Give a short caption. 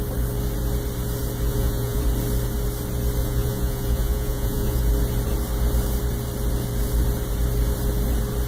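Steady low electrical hum with a faint hiss under it: the room tone of a quiet house, with no banging.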